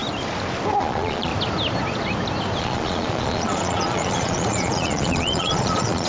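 Wild birds chirping and whistling over a steady outdoor hiss, with many short high calls that grow denser from about halfway through. One brief, lower sound stands out about half a second in.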